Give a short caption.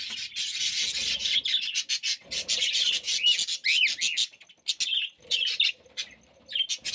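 Budgerigars chattering.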